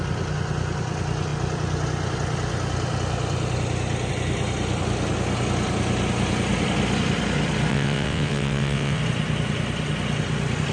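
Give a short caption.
John Deere 5075 tractor's diesel engine idling steadily.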